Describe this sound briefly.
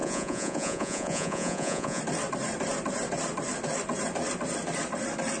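Power hacksaw machine running, its blade sawing through a flat metal workpiece.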